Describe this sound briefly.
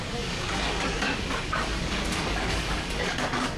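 Metal rice bowls, dishes and pots clinking and clattering as they are set on steel serving trays, a scatter of sharp clinks over a steady low hum.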